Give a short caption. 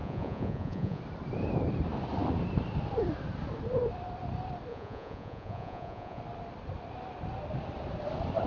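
Wind buffeting the microphone of a camera flying with a tandem paraglider.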